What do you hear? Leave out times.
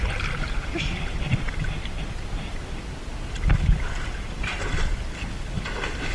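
Lake water sloshing and splashing around horses wading and swimming, over a steady low rumble. A few sharp knocks come through.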